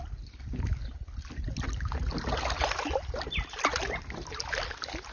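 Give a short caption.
Waterside ambience.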